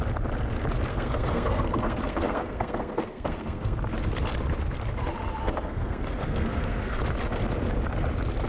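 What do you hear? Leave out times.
Wind buffeting the microphone of an electric mountain bike descending a loose dirt trail fast. Tyres crunch over stones and the bike rattles, heard as a dense stream of small clicks and knocks over a steady low rumble.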